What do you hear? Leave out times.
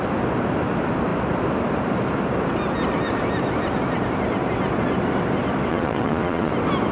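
Steady city ambience of distant traffic heard from a rooftop, an even wash of noise.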